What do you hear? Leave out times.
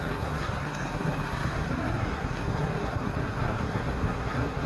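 Six electric motors and propellers of a hexcopter whirring, heard from a camera mounted on the craft.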